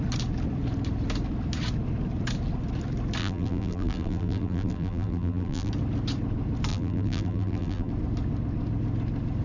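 Small fishing boat's engine running steadily with a low hum, and irregular short sharp slaps over it.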